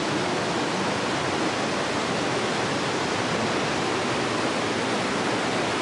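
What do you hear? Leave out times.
Steady rushing of a river or falls in the gorge.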